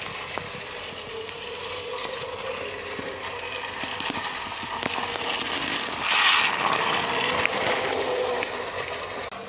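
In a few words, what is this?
toy train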